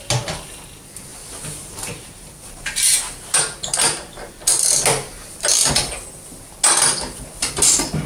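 Ratchet wrench being worked back and forth on the screw of a hand-operated press to open it, with sharp metallic ratcheting clicks about twice a second starting about three seconds in.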